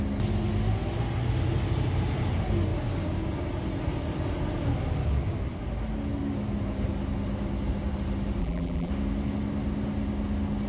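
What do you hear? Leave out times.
Scania K310UA articulated bus's five-cylinder diesel engine heard from inside the cabin.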